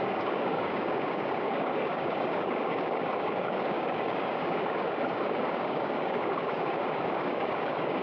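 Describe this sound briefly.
A shallow stream rushing over rocks: a steady hiss of flowing water.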